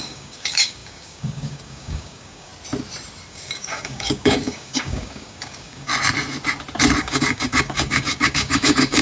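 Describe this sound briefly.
A small hand file rasps on the edges of a die-cast zinc-alloy toy truck chassis in runs of quick back-and-forth strokes, broken by short pauses.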